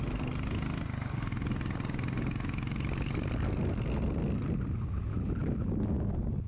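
A motorcycle engine running steadily while riding, under heavy wind and road noise.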